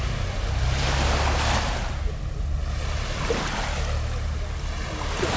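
Small Gulf waves lapping on a sandy beach: washes of surf swell and fade every couple of seconds, the biggest at the end, over a steady low rumble.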